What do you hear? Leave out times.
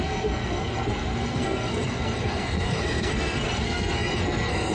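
Amtrak Northeast Regional Amfleet coaches passing close by: steel wheels clattering over the rails under a steady rush.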